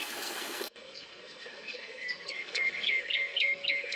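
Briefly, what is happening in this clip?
Water falling from a sandstone overhang splashing steadily into a shallow muddy pool.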